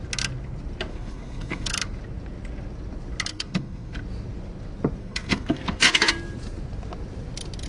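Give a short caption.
Hand ratchet clicking in short, irregular runs, mixed with sharp clinks of metal tools, as a back pressure adapter is tightened into the exhaust manifold's O2 sensor port.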